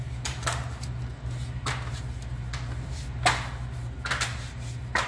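The plastic bottom cover of a Toshiba 17.3-inch laptop snapping into place clip by clip as it is pressed shut: a series of about six sharp plastic clicks at uneven intervals, over a steady low hum.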